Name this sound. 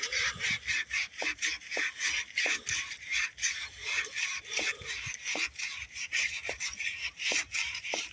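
sandpaper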